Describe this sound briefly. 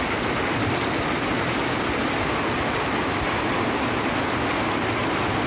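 Heavy tropical downpour: a steady hiss of rain falling on leaves and soil, mixed with muddy runoff water rushing down the slope.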